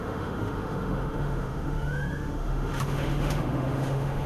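Mercedes-Benz Citaro G articulated city bus driving, heard from inside the cabin: a steady low engine drone. A short rising whine comes a little after two seconds, and a sharp click about three seconds in is followed by two fainter ones.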